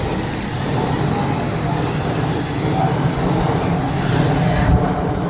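Water jet from a hose spray nozzle hissing steadily as it blasts dirt out of an air conditioner's aluminium condenser coil fins, with the water splattering off the coil.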